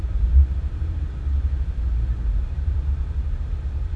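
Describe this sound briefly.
Low, steady rumble of a vehicle driving slowly, heard from inside the cabin, with a few brief louder jolts along the way.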